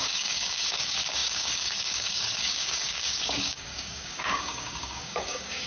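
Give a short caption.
Hot oil sizzling in a kadai as curry leaves, garlic and chopped onion are fried, with a metal spatula stirring, scraping and knocking against the pan.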